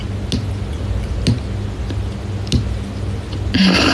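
Three faint, sharp clicks about a second apart over a steady low hum.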